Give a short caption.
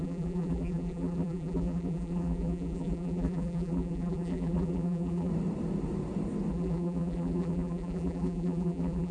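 Jet airliner's engines running at taxi power, heard from inside the passenger cabin as a steady low hum and rumble while the plane taxis.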